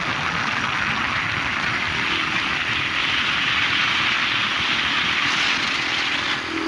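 Wind rushing over a phone's microphone on a moving motorcycle, a steady noise with the motorcycle's engine running underneath. Near the end a steady low engine hum comes through more plainly.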